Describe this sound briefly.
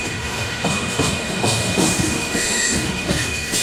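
Covered hopper cars of a Union Pacific grain train rolling past, steel wheels clacking and rumbling over the rails.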